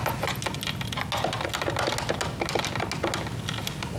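Keys on a corded telephone handset's keypad pressed one after another while dialling a number: a quiet run of small, irregular clicks, after one sharper click right at the start.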